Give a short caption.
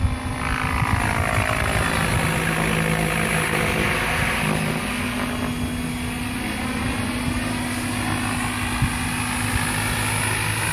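Compass 7HV Ultimate, an electric 700-size RC helicopter, in flight.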